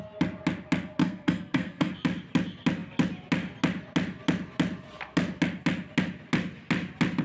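Hand mallet tapping a large-format 60×120 cm porcelain floor tile, about three steady strikes a second, to bed it into the mortar and level it with its neighbours.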